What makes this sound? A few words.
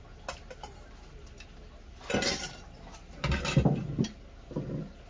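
spoon and bowl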